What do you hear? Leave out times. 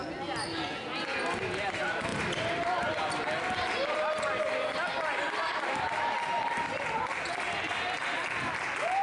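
A basketball being dribbled on a hardwood gym floor amid voices and shouts from players and spectators.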